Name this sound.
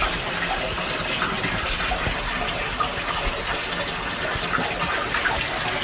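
water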